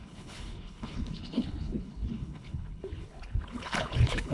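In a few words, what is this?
kayak paddle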